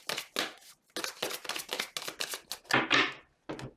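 Tarot cards being shuffled by hand: a quick run of light card slaps and flicks, then a louder rustle with a thud about three seconds in as the deck comes down on the wooden desk.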